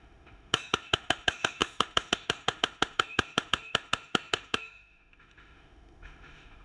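A handgun fired in a fast string of about two dozen shots over roughly four seconds, with steel targets ringing as they are hit; the ringing lingers briefly after the last shot.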